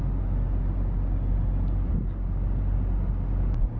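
Steady low rumble of a car's engine and tyres heard from inside the cabin while driving, with two faint clicks, one at the start and one near the end.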